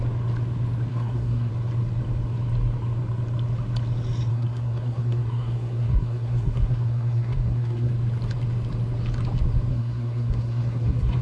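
A boat motor running steadily, heard as a constant low hum.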